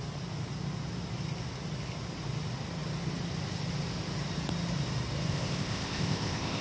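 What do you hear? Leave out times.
Steady low rumble with a hiss over it, like wind or distant traffic.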